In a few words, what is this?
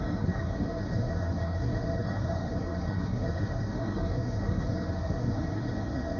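hum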